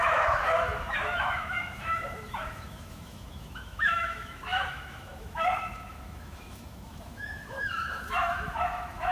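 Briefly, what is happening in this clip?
A pack of beagles baying in many overlapping voices.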